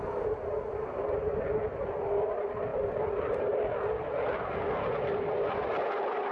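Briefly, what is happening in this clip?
Mitsubishi F-15J fighter in a display flypast.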